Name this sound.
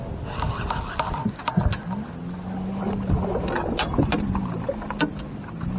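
trolling motor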